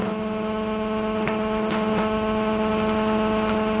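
Low, steady electrical hum with a few faint ticks about one and a half and two seconds in.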